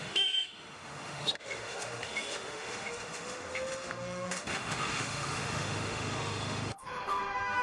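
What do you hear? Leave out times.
Busy city road traffic with vehicle horns honking several times.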